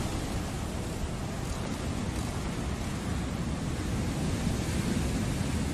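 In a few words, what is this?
noise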